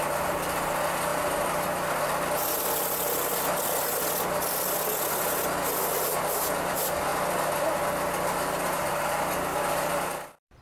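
Construction machinery running steadily: a constant low motor hum under a rough, rasping noise, with a louder hiss from about two and a half seconds in that drops out briefly several times. It cuts off abruptly shortly before the end.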